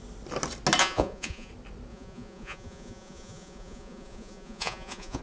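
Dry-erase markers clicking and clattering against a whiteboard's marker tray: a loud cluster of sharp clicks about half a second in and a few more near the end, over a faint steady hum.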